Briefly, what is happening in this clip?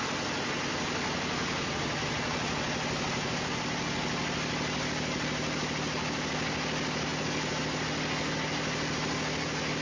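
Band sawmill running, its blade cutting through a large log with a steady machine drone.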